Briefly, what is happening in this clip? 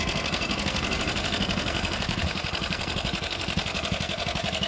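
1958 Honda Super Cub C100's 49cc single-cylinder four-stroke engine, freshly overhauled with a new piston, idling steadily.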